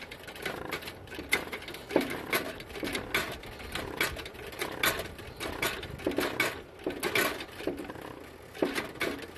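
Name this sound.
hydraulic pump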